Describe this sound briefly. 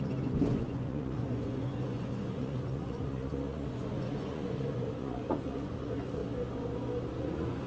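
Steady low engine and road rumble heard from inside a car in slow, stop-and-go traffic.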